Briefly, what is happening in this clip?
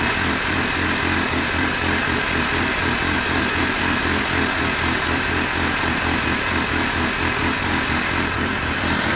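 Lifan gas engine on a portable bandsaw mill idling steadily with an even beat.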